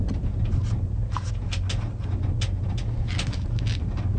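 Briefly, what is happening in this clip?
Steady low rumble of a gondola cabin riding its cable, with frequent light clicks and rattles from the cabin.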